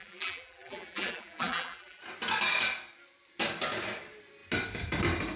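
Kitchenware clattering: a fork and the metal lid and plates of an electric contact grill knocking and scraping, in a string of sharp knocks with a longer scrape about two and a half seconds in.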